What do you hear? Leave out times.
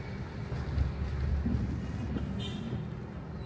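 Low, steady rumble of a car engine and road traffic in slow, congested city traffic.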